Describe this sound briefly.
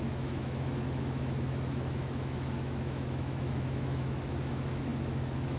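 Passenger ferry's engine running steadily, a loud low hum with a fast even pulsing beneath it, over wind and water noise.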